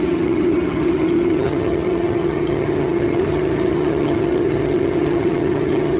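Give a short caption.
Steady machine hum.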